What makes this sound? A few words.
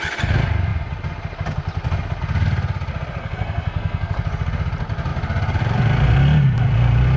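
motorcycle engine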